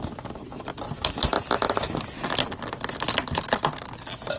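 A LEGO advent calendar's perforated cardboard door being pushed in and torn open by fingers: an irregular run of sharp cracks and tearing, densest about a second or two in.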